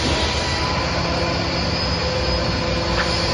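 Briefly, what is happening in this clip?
Steady drone of construction-site machinery with a few faint steady hums in it, holding level throughout.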